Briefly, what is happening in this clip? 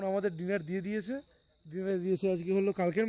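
A steady high trill of night insects such as crickets, under a person talking loudly close by.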